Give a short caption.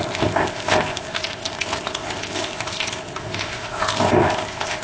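A wooden spoon stirs thick risotto with chicken pieces in a stainless steel pan, giving irregular scrapes and knocks against the pan.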